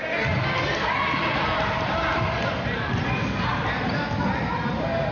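Basketballs bouncing on a gym's hardwood floor, with many children's voices chattering over them.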